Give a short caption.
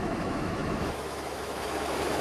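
Crawler tractor engine running steadily under load as it hauls a cable to drag a section of railway track sideways.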